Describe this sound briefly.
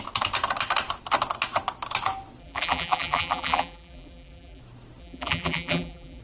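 Typing on a Unicomp Ultra Classic keyboard, its buckling-spring switches giving a substantial, clicky click with each keystroke. The typing comes in several quick runs.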